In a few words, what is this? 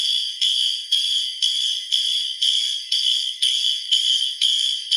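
fire alarm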